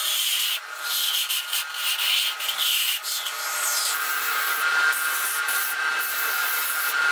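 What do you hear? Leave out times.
Hand-held sandpaper rubbing against wood spinning on a lathe: a dry, hissing scrape that breaks off briefly many times as the paper lifts and presses again. A steady whine from the running lathe sits underneath.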